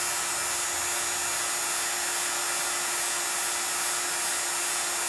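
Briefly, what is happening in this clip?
Refrigeration vacuum pump running steadily while evacuating an HVAC system: an even, unbroken hiss with a constant tone underneath.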